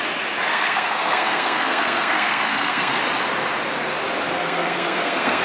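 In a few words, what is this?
bus engine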